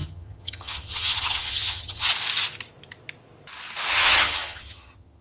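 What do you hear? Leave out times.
A thin plastic bag crinkling and rustling in several bursts as the dried green leaves inside are kneaded by hand and crushed to powder.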